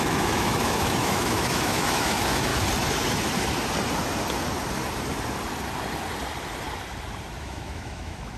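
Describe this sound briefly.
An SUV driving through deep floodwater.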